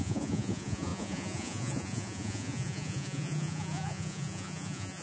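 Street traffic noise: a motor vehicle engine running, with a low steady hum that is strongest in the middle, and indistinct voices.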